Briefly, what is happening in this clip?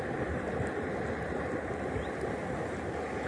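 Steady rushing of water flowing in a small river.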